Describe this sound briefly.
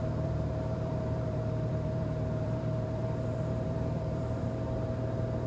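Cessna 182R Skylane's six-cylinder Continental engine and propeller droning steadily, heard inside the cockpit, with a steady higher whine over the low drone.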